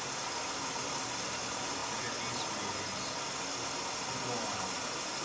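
Mercedes M103 straight-six running steadily under the hood, an even rushing hiss, while its EHA valve is leaking fuel and throwing the mixture off.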